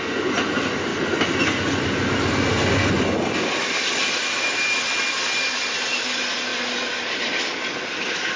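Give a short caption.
Amtrak passenger train passing: the coaches' wheels click over the rail joints.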